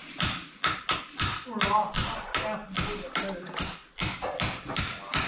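Hammer striking a steel punch set against a sun gear, driving the gear onto a machined crankshaft: steady, evenly spaced sharp metallic taps, about two and a half a second.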